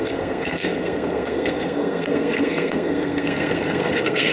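Steady low household hum with scattered light clicks and rustles of a phone being handled while carried, and one sharper click about three seconds in.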